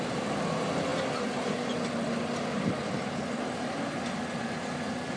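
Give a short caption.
Caterpillar tracked hydraulic excavator's diesel engine running steadily under load while it digs and loads a dump truck, its pitch drifting a little with the work. A few sharp knocks cut through.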